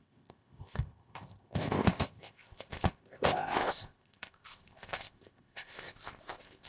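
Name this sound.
food packaging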